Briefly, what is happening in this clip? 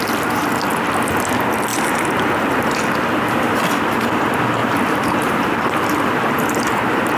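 A hand squishing and mixing rice with curry on a steel plate, with scattered sharp clicks of fingers and rings against the metal and some chewing, over a steady background hiss.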